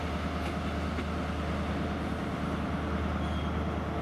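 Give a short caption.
Trains running through a station.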